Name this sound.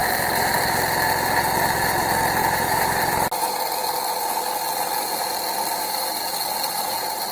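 cooling fan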